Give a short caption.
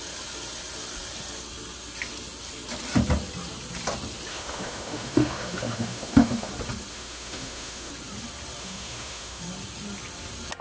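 Kitchen tap running into a stainless-steel sink as bell peppers on a plate are washed under it, with a few knocks as the plate and peppers are handled.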